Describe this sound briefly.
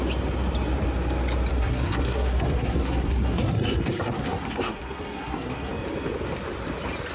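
Kobelco SK210LC hydraulic excavator's 5.1 L four-cylinder diesel running as the machine travels on its steel triple-bar tracks over gravel, the track links clanking and rattling.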